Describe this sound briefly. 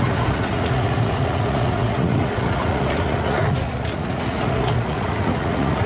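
Classic Scania V8 truck's diesel engine, heard from inside the cab, pulling away and accelerating through the gears.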